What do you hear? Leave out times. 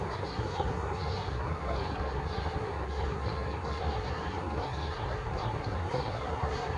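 Outdoor ambience.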